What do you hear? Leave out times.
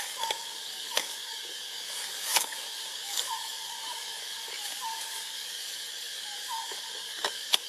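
Tropical forest ambience: a steady drone of insects.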